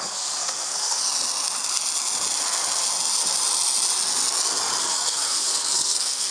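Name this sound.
sparkler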